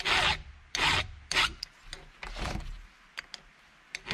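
Flat file rasping across the steel rakers (depth gauges) of a chainsaw chain through a depth-gauge guide, about five short strokes with a pause before the last one near the end. The rakers are being taken down about half a millimetre; when the file stops cutting, the raker is flush with the gauge.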